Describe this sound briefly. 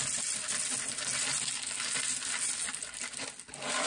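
Milk poured from a carton into a ceramic bowl, softly.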